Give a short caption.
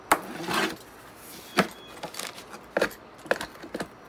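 Utility knife slicing through packing tape and cardboard on a shipping box. Scrapes, rustles and knocks come at irregular intervals as the box is handled.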